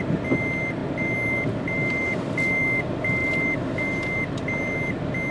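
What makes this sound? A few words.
reversing beeper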